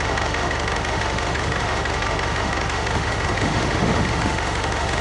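Tractor engine idling with a rapid, even beat, steady throughout.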